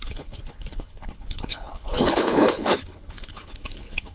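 Close-miked eating sounds: chewing with small wet clicks, and a long slurp of thick noodles about two seconds in.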